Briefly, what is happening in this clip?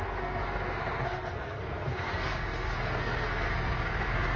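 MAN expedition truck driving toward the listener, its diesel engine's steady drone growing gradually louder as it approaches.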